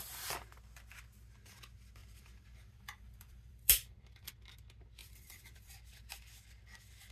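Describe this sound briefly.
Handling of cardstock and thin metal cutting dies on a die-cutting plate: spells of paper rustling and scraping.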